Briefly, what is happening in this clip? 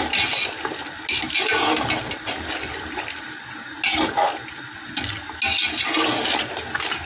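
Metal slotted spoon stirring and scraping chicken pieces in a large aluminium pot, with irregular clinks and knocks against the pot, over a steady watery hiss of the meat cooking in its juices.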